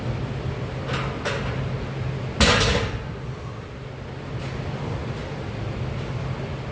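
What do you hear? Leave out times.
A set of barbell back squats.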